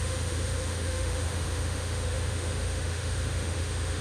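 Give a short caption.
Power panoramic sunroof of a 2013 Hyundai Veloster closing.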